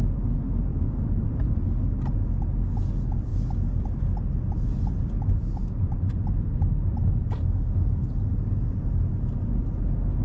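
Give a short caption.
Cabin noise inside a moving Toyota Corolla hybrid hatchback: a loud, steady low rumble of the car on the road.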